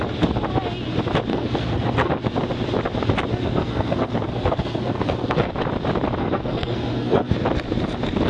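Wind buffeting the microphone aboard a moving motorboat, over a steady low engine hum, with many short knocks.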